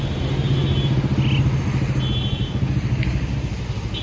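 A motor vehicle engine passing close by. Its low, pulsing running sound grows to its loudest about one to two seconds in, then eases away.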